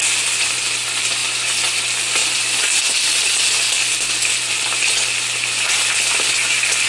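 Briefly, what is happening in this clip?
Steady crackling hiss with scattered clicks, over a faint steady low hum.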